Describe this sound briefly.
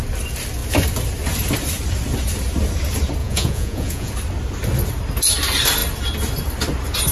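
London double-decker bus running, heard from inside on the upper deck: a steady low rumble of engine and road.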